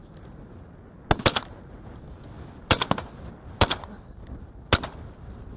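Shotgun fire at a flock of flying ducks: four loud shots spread over about four seconds, the first two each followed closely by a softer second report.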